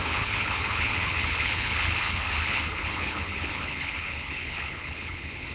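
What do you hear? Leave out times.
Sport motorcycle engine pulling through a series of curves.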